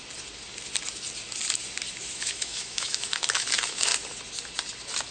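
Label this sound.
paper wrapping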